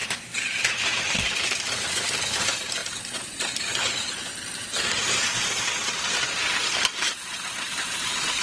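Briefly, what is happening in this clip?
Battery-powered Trackmaster toy engine (Whiff) running: its small motor and gearbox whir while the plastic wheels rattle over the toy track.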